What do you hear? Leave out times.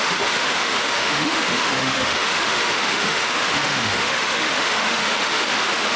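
Shallow stream running steadily over rock slabs.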